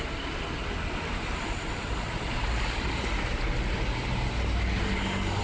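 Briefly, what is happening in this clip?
Street traffic.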